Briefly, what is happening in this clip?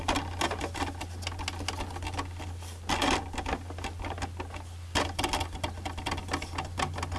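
Hands handling the plastic casing and trays of a Canon all-in-one printer, with many small irregular taps and clicks and a few louder knocks. A steady low hum runs underneath.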